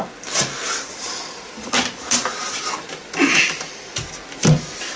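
Handling noise from a wooden pet-house cabinet being assembled: short scrapes and shuffles with a few sharp wooden knocks, two close together about two seconds in and a heavier thump near the end.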